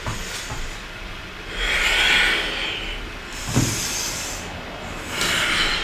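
Person breathing audibly through a yoga vinyasa: two long, hissing breaths, one about one and a half seconds in and one near the end. Soft thumps of feet and body on the yoga mat come at the start and again about three and a half seconds in.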